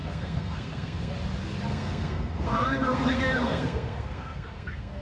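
Open-air football pitch ambience with a steady low rumble. A man's raised voice calls out loudly about two and a half seconds in, for just over a second.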